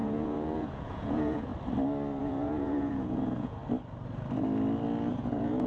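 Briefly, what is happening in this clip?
Dirt bike engine being ridden, its revs constantly rising and falling with the throttle, with a few brief drops as the throttle is rolled off.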